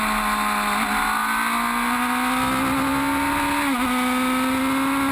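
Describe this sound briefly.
Suzuki GSX-R 1000 K5's inline-four engine running hard at road speed. Its note rises and falls with the throttle.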